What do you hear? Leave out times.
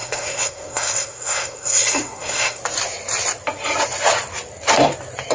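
Wooden spatula pressing and rubbing a roti against a nonstick tawa in repeated short scrapes and taps.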